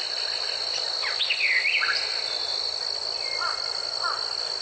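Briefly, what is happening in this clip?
Nature ambience: a steady high insect trill.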